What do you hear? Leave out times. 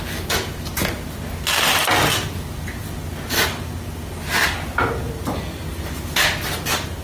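Scattered knocks, clinks and scrapes as a metal gear housing and a small steel bowl are handled on a workbench.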